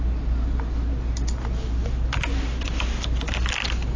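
Computer keyboard being typed on, irregular key clicks starting about one and a half seconds in, over a low steady hum.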